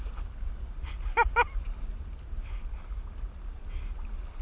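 Wind buffeting the microphone with a steady low rumble, over faint water noise from kayak paddle strokes. Two short distant calls come about a second in.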